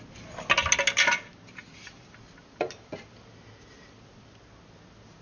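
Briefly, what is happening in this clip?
Tools and wooden formwork boards being handled.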